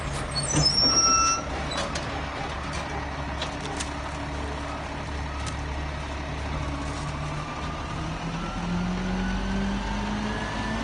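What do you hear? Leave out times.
Mack rear-loader garbage truck with an EZ Pack Goliath body, diesel engine running steadily.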